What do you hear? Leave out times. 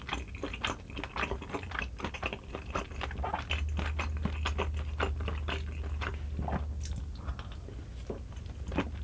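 Close-miked chewing of soft, chewy rice cakes in cream sauce: a dense run of wet, sticky mouth clicks and smacks.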